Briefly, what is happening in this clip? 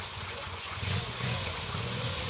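Pre-1965 trials motorcycle engines idling and revving up and dropping back again and again as riders work through a trials section.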